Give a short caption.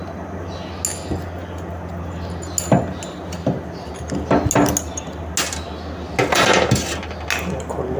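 Sharp metallic clicks and clinks of a steel spanner on a limit switch's lever arm and housing as it is loosened to open the switch.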